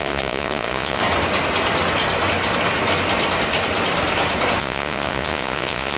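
Pinacho S-90/260 lathe running with the carriage on power feed at its maximum feed rate: a steady gear-train running sound with a light, rapid ticking.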